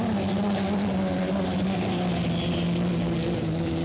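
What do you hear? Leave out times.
Racing hydroplane's engine running at speed across the water: a loud, steady drone whose pitch slowly drops.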